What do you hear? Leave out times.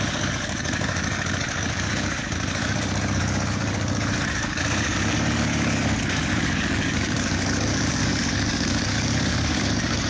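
Harley-Davidson chopper's V-twin engine running loudly at low revs, its pitch swelling and falling a few times under light throttle as the bike rolls slowly.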